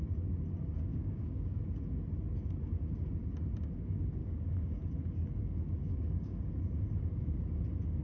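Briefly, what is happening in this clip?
Steady low rumble of an airliner's cabin on final approach: jet engine and airflow noise heard inside the cabin beside the wing.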